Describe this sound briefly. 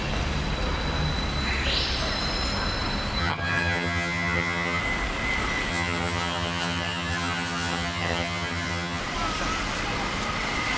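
City street ambience: steady traffic noise from passing cars.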